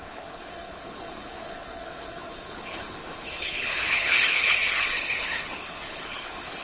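Train wheels squealing against the rails as a train moves slowly through the station, a high steady screech that swells about three seconds in and fades back after a couple of seconds, over the train's steady running noise.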